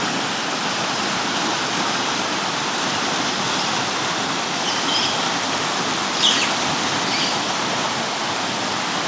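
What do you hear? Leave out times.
A fast, swollen, muddy river in spate, a steady rush of water.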